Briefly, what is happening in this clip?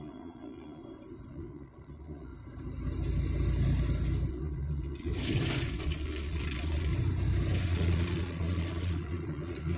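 Steady low road-and-engine rumble of a vehicle driving at highway speed, heard from inside the cabin.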